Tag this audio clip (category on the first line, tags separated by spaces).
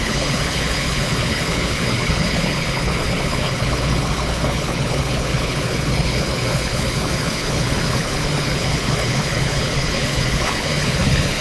Sound effects > Other mechanisms, engines, machines
3D-Printer Machine Manufacturing